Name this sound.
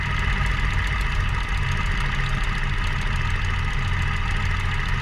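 aircraft engine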